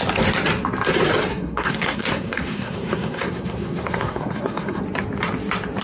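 Paper-and-plastic bag of Louisiana Fish Fry breading crinkling and rustling as the coating is poured into a plastic mixing bowl, with one loud knock about half a second in and more clicks and rustles near the end.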